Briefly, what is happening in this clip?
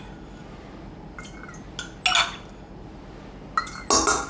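A metal tablespoon clinking against a stainless steel stand-mixer bowl and a glass measuring cup while water is spooned into the bowl: about eight sharp clinks spread out, some with a short ring.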